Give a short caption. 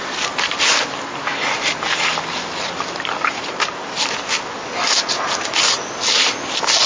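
Brown bear cub nosing and pawing about in dry dirt and straw close by.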